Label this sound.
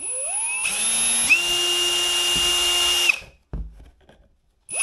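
drill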